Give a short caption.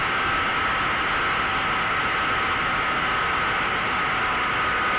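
RC model airplane's motor and propeller running at a steady speed, heard from a camera mounted on the plane: a steady high whine over loud rushing air noise, with no change in pitch through the flight.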